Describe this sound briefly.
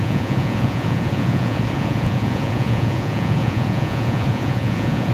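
Steady low machinery drone with a faint steady hum above it, unbroken throughout.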